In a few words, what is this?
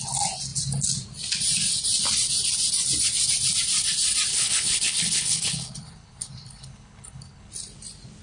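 charcoal drawing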